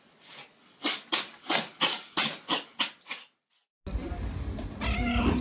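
Cat sneezing in a rapid fit: about eight sharp sneezes, roughly three a second, each a little weaker than the last.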